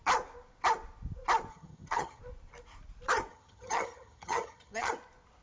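Young German Shepherd-type dog barking: two runs of four sharp barks, a little over half a second apart, with a pause of about a second between the runs.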